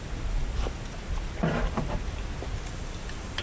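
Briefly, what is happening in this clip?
Steady rain falling on a camping tarp, with low wind rumble on the microphone. A few sharp clicks and clinks of chopsticks against metal dishes come through.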